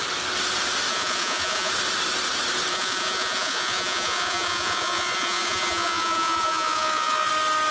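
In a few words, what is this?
router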